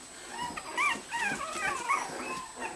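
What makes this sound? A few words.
puppy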